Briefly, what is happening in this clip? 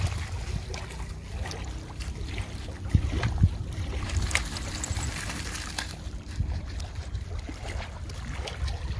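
Splashing and dripping water as a golden retriever wades out of the lake onto a gravel shore, under steady wind noise on the microphone.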